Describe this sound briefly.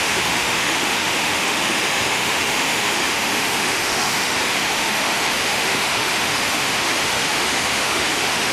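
Mountain stream rushing over boulders and a small waterfall: a steady, unbroken rush of falling and splashing water.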